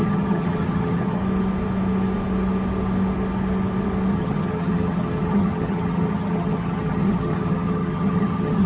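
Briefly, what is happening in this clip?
Cabin noise of a CRJ-200's rear-mounted GE CF34 turbofans running steadily at low power as the jet taxis onto the runway: a constant drone with a strong low hum and a faint steady whine above it.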